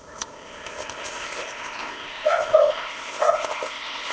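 An animal calling: four short, arched, bark-like calls in the last two seconds, over a steady hiss.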